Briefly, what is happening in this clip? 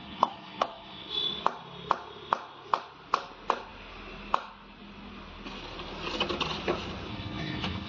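Hammer blows.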